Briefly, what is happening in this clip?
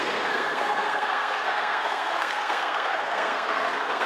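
Ice hockey arena sound during play: a steady crowd din, with a few sharp knocks of stick, puck or boards over it.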